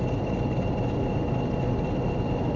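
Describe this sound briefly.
Class 40 diesel locomotive running, a steady high whistle over the engine's hum.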